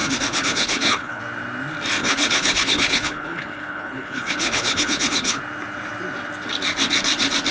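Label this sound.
file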